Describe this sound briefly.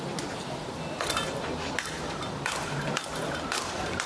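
Speedball rally.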